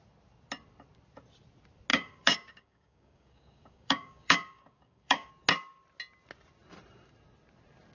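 Hammer blows on a steel drift held against the gib key on the crankshaft of an International 3 HP Type M flywheel engine, driving the key out of the flywheel hub. The strikes ring sharply and come in three pairs of hard blows, followed by a few lighter taps.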